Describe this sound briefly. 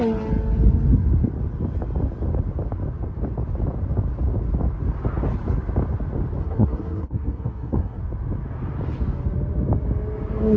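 Open-top Porsche 718 Boxster driving, with road and engine rumble and wind buffeting the microphone.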